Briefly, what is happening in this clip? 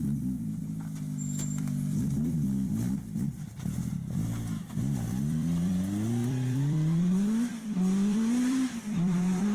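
Rally car engines driven hard, among them a Ford Fiesta WRC and a Honda Civic Type R, one car after another: revs climb through each gear and drop sharply at every shift and corner entry.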